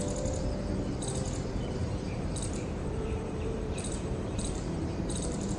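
Insect chirping: short, buzzy high chirps, each a quick string of pulses, repeating every second or so over a steady low background rumble.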